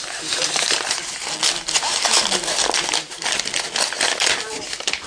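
Brown paper bag crinkling and rustling in irregular bursts as it is handled and opened.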